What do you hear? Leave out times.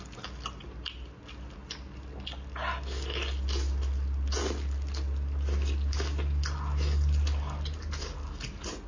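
Close-miked chewing and biting on braised pork ribs: wet mouth smacks and many short clicks as meat is bitten and chewed off the bone.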